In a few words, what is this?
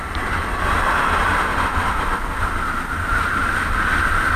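wind noise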